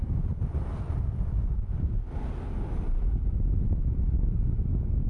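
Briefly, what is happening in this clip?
Fishing boat's engine running with a heavy, steady low rumble while underway, mixed with rushing water and wind noise. Surges of hiss come through several times.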